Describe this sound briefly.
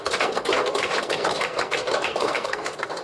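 Applause.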